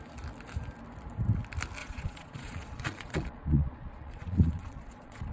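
Thin plastic triangle-kimbap wrapper crinkling and rustling in irregular bursts as hands fold it around the rice, with a few soft low thumps.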